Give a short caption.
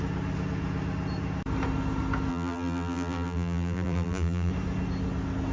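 Heavy diesel semi-truck engine rumbling steadily on the move.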